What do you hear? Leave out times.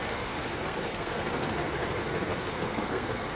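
Fire engine idling at the scene, a steady engine noise.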